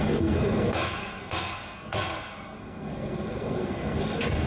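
A light knock, then three sharp metal knocks about half a second apart, each with a brief ring, from work on a bush press tool fitted to a car's rear trailing arm.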